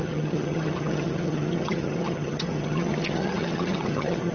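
A steady, low engine hum from a motorboat out on the lake, holding one even pitch. A few small clicks come over it as the fishing rod and reel are handled.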